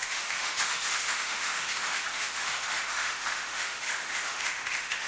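Audience applauding steadily with dense clapping, beginning to thin out near the end.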